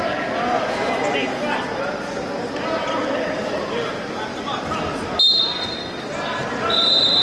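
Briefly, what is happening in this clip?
Indistinct voices of coaches and spectators in a large gym hall.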